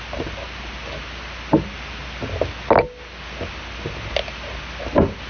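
Four scattered knocks on a tabletop while slime is kneaded by hand. The loudest comes about halfway through.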